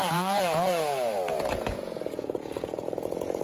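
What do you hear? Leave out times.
Stihl chainsaw cutting through a standing pine trunk to fell it.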